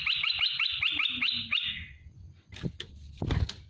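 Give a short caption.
Olive-winged bulbul singing.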